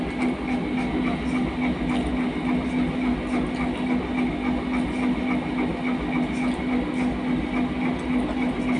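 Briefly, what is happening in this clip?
A steady machine hum, low in pitch, runs throughout. Over it come faint scattered clicks and smacks of someone eating rice and curry by hand.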